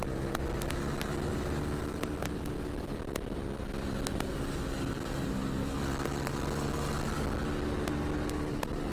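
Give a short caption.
Yamaha R15's 155 cc single-cylinder engine heard from on board while riding.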